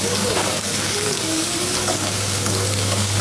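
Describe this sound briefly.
Minced garlic and red chili frying in hot oil in a wok: a dense, steady sizzle and crackle as the aromatics cook toward light golden, with a steady low hum underneath.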